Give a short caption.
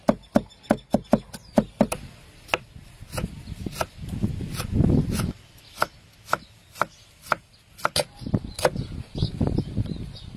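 Kitchen knife chopping garlic on a wooden chopping board.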